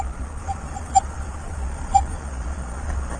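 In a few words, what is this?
metal detector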